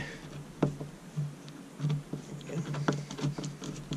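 Irregular small clicks and taps of a hand tool and the chain tensioner parts against a chainsaw's metal crankcase as the adjuster is worked down into place.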